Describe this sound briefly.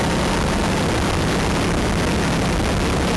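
Racing kart engine heard onboard at full race pace, a loud continuous buzz whose pitch drops and climbs again several times as the kart brakes for corners and accelerates out of them.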